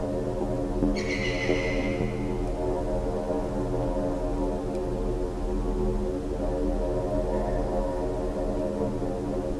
quarry, Marušići, Croatia - void voices - stony chambers of exploitation - borehole
air, wind, sand and tiny stones, broken reflector, leaves, flies, birds, breath, words and ... voices of a borehole